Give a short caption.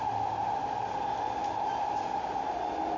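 Interior of a Siemens C651 metro train running through a tunnel: the steady roar of wheels, running gear and tunnel air, with a low rumble beneath.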